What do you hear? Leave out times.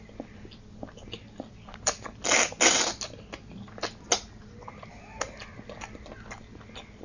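Close-miked eating sounds from a person eating curry and rice by hand: wet chewing, lip smacks and small clicks.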